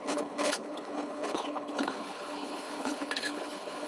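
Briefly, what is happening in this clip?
Dishes and utensils clinking and knocking against each other and a stainless-steel sink as they are washed by hand, with the tap running in two short spells, over a steady hum.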